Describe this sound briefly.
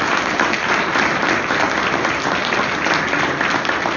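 Audience applauding steadily, many hands clapping at once.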